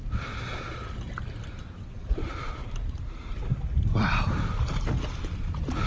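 Low rumble of wind on the microphone and the boat at sea, broken by four short spells of whirring from a fishing reel being cranked as a hooked fish is reeled in.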